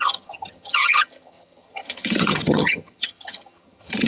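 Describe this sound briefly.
Irregular crinkling and rustling handling noises in short bursts.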